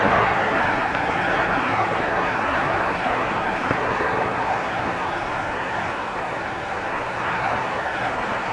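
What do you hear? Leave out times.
Large boxing crowd in an open-air stadium cheering and yelling together.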